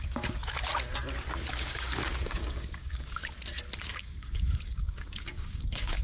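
Hands splashing and groping in shallow muddy water: irregular small splashes, drips and sloshes. A catfish is dropped into a basin of water right at the start.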